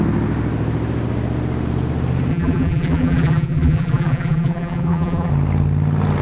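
Diesel locomotive engines of an approaching freight train running hard, a loud, steady low drone that comes in suddenly and holds with a slight waver in pitch.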